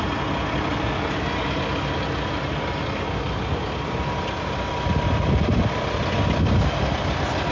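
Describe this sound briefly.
Kenworth T680 day cab's heavy diesel engine idling steadily, with a thin steady whine above the engine note.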